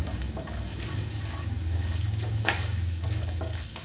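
A wooden spatula stirring and scraping spices frying in oil in a non-stick pan, with a few sharp scrapes against the pan, over a steady low rumble that drops away near the end.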